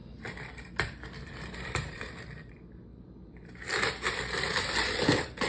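Wind-up Decoy Detonator toy's clockwork mechanism rattling as it runs across a tile floor, loud for the last two seconds after a few scattered clicks.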